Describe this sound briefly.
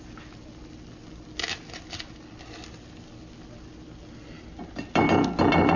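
Intermittent kitchen clatter: a Power XL air fryer's basket handled and chicken leg quarters served onto a glass plate, with clinks of utensils on dishes. Scattered single clicks.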